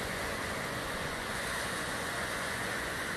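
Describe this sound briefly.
Small surf breaking and washing up a sandy beach in a steady wash of noise, with wind buffeting the microphone.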